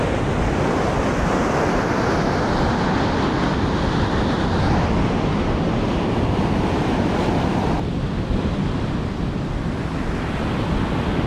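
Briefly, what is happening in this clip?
Ocean surf washing against the shore, with wind buffeting the microphone as a steady, loud noise.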